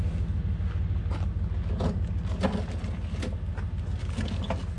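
A van's engine idling steadily, with a few light knocks and clicks over it as the mower is handled at the open rear doors.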